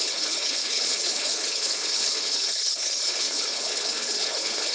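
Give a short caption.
Drill press running with its bit cutting through steel square tubing, a steady high-pitched grinding whine. It breaks off briefly a few times.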